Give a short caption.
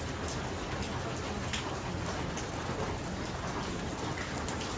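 Steady rain falling on a surface, with scattered sharp drop ticks over an even hiss.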